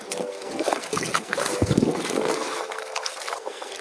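River water sloshing and splashing around a landing net held in the shallows, with many small splashes, loudest about two seconds in.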